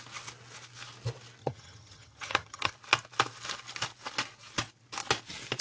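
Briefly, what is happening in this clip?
Plastic mailer bag and foil anti-static bags being torn open and handled, in irregular crinkles, rustles and crackles.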